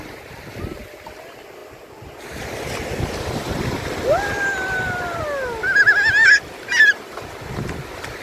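Small waves washing over shallow water, with a young child's high calls: one long falling call about four seconds in, then a couple of short wavering squeals around six to seven seconds.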